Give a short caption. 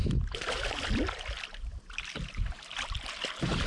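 Hooked carp splashing and thrashing at the water's surface as it is played into a landing net, with wind gusting on the microphone.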